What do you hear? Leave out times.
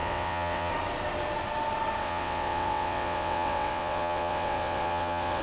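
Propane-powered forklift truck running and driving closer, its engine and a steady whine growing louder as it approaches.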